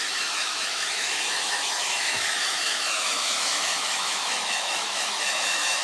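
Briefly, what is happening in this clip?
Handheld hair dryer blowing steadily close to the microphone, with a faint high whine, drying acrylic paint on a wooden box.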